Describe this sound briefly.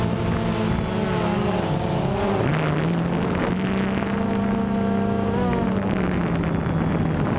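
DJI Phantom quadcopter's motors and propellers whining, heard from the camera on the drone itself, the pitch of the whine rising and falling as the motors speed up and slow down to steer. Wind rushes over the microphone along with it.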